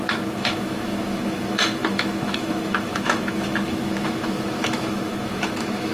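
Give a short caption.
Scattered clicks and knocks from a laser toner cartridge being handled and turned over.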